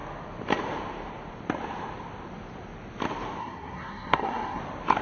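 Tennis rally on grass: sharp pops of rackets striking the ball and the ball bouncing, about six in all, roughly once a second.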